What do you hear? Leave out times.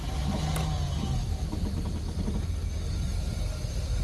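OMC 3.8-litre V6 sterndrive engine with Holley Sniper EFI catching on a cold start, key only and no throttle, and settling into a steady idle.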